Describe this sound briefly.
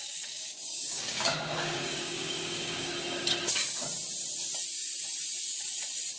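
Multi-lane automatic vertical packing machine running.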